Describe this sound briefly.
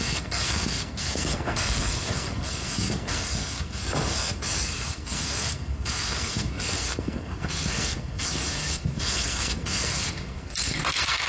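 Aerosol spray paint can hissing as it is sprayed, in three longer, louder bursts with softer hissing and quick clicks in between.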